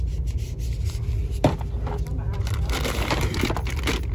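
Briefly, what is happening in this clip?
Crinkling and rustling of handled plastic packaging or bags, with scattered light clicks over a steady low hum.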